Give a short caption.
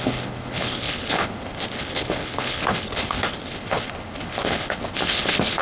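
Cat teaser toy being waved and batted, giving a quiet crinkly rustle with scattered light ticks and taps.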